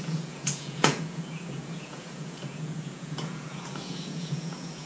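A few sharp clicks and taps from small parts being handled, the loudest about a second in, over a steady low hum.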